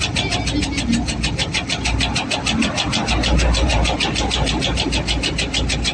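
Automatic tobacco shredding machine running, chopping leaf in a steady, even rhythm of about six strokes a second.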